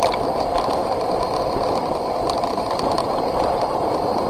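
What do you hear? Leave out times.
Steady running noise of a vehicle travelling down a dirt track, a continuous rumble of tyres on the rough surface with a few sharp knocks from stones or rattles.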